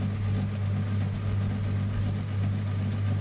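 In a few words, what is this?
wet saw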